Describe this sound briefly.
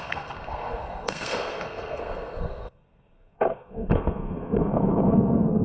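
Flintlock muzzleloading rifles firing black powder: several sharp shots.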